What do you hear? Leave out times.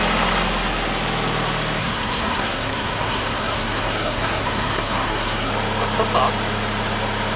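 BMW N42B18 1.8-litre four-cylinder petrol engine started for the first time after its fuel injectors were flushed and refitted.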